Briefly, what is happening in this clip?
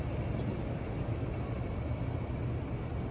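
Garden-scale live-steam model locomotive running past on its track: a steady hiss and rolling rumble of the engine and its train of cars, with a steady low hum underneath.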